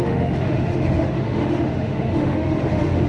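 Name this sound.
locomotive horn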